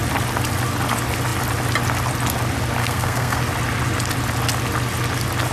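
Large pot of seafood boil at a rolling boil: a steady low rumble with many small bubbling pops.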